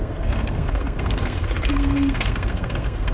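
Car running, heard from inside the cabin as a steady low rumble, with a few faint clicks and a brief low tone about two seconds in.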